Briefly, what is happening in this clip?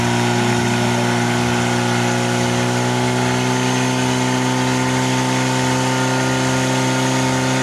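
Portable fire pump's engine running hard at high revs, driving water through the attack hoses to the spraying jets.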